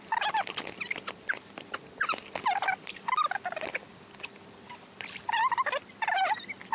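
A rapid run of short, high-pitched chirping and squeaking calls from a small animal, overlapping one another, with a few soft clicks among them.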